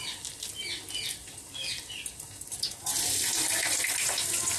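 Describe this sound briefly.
Soybean pakoda frying in hot mustard oil in a steel kadai.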